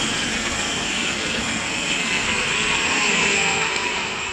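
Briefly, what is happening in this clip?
PKP Intercity ED160 (Stadler FLIRT) electric multiple unit passing close by. Wheel-and-rail noise swells as it nears and fades as it moves away, with whining tones that fall in pitch as it goes by.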